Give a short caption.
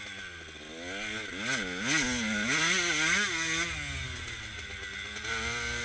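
KTM dirt bike engine heard from on the bike, revving up and down again and again as the throttle is worked.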